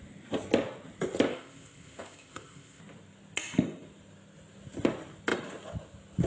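Wooden spatula stirring thick mashed-potato filling in a pot, knocking against the pot in about ten irregular knocks.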